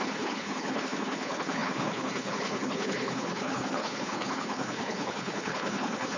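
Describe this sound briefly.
Vladimir T-25 tractor's two-cylinder air-cooled diesel engine running steadily under load as it pulls a cultivator through the soil.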